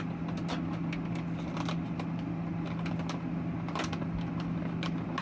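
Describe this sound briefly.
Plastic treat pouch crinkling and rustling as it is opened and rummaged in, with scattered sharp crackles, over a steady low hum.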